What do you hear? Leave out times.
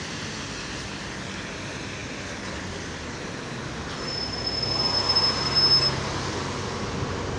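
London double-decker bus approaching and pulling in to a stop on a wet road, its engine and tyres sounding steadily, with a thin high whine and louder running as it comes to a halt. A few short clicks follow as the doors open.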